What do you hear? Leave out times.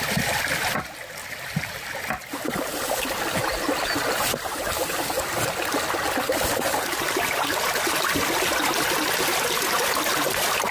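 Shallow stream trickling and babbling over rocks, steady throughout.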